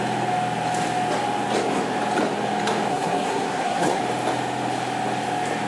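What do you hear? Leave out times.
Steady mechanical hum in an underground metro station, a train standing at the platform after braking to a stop, with a few faint footsteps and clicks of passengers moving past.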